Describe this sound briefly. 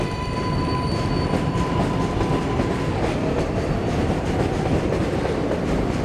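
New York City Subway 7 train pulling out of a station.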